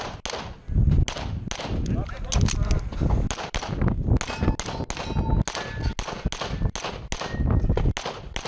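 Rapid pistol fire from a Walther Q5 Steel Frame, close to the microphone: about twenty shots, many in quick pairs, during a timed competition stage. Short metallic rings of bullets striking steel plates come between the shots.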